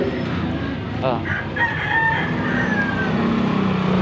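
A rooster crows once: a drawn-out call that starts about a second in, lasts about two seconds and falls slightly at its end. A steady low rumble runs underneath.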